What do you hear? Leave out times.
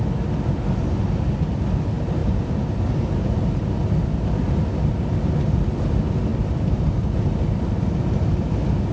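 Steady road and engine noise heard inside a vehicle's cabin while driving on a highway: an even low rumble with a faint hum of steady tones.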